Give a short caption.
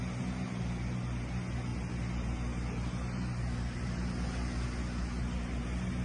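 Mattervispa river in flood, a swollen brown torrent rushing past: a loud, steady noise of rushing water with a strong low rumble.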